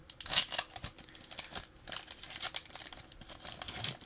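Foil wrapper of a Pokémon Sword and Shield booster pack crinkling as it is handled and torn open: a run of irregular crackles, loudest about half a second in.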